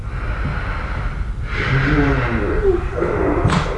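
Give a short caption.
A person breathing out heavily and making short hummed groans, one held and slightly falling, as body weight presses on them, with a few soft knocks.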